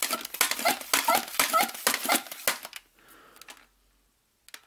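Buzzbee AirMax 6 air-pressure dart blaster being pumped in quick, even strokes, each stroke a sharp clack with a short squeaky rush of air, building pressure for the shot. The pumping stops about two and a half seconds in, followed by a faint hiss, a pause, and a few light clicks near the end.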